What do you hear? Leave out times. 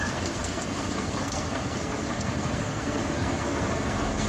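Engine and road noise inside the cabin of a moving passenger vehicle, with light rattles, growing steadily louder as it picks up speed.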